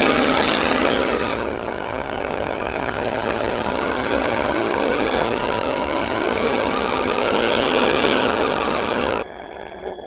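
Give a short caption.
Brushed 540-size electric motor and gear drivetrain of a 1/10-scale RC rock crawler whining under load while its tyres spin and scrabble on loose dirt.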